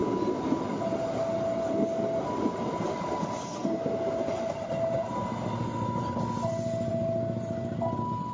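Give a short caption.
Locomotive-hauled passenger train passing close.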